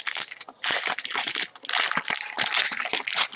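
Plastic and foil trading-card pack wrapping crinkling and crackling as it is handled and peeled open by hand, in an irregular run of short crackles.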